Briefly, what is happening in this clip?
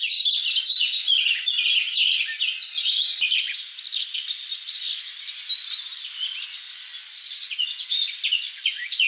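Goldcrest nestlings begging at the nest.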